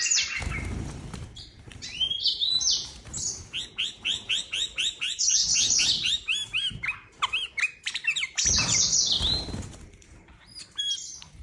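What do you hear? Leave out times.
Himalayan bulbul calling in bursts of bright chirps.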